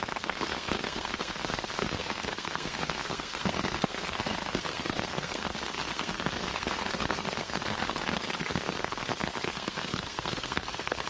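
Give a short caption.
Heavy rain falling steadily, a dense patter of countless drop impacts without a break.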